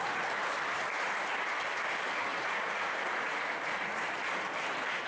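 Audience applauding in a theatre hall: many hands clapping at a steady, full level.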